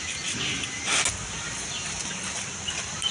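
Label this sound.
outdoor ambience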